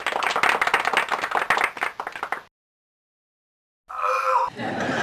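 Clapping from many hands at once, like applause, for about two and a half seconds, cutting off abruptly. After a second of silence, a high-pitched voice starts about four seconds in.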